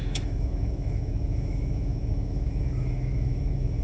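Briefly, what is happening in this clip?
Steady low rumble of a car idling at a traffic light, heard from inside the cabin.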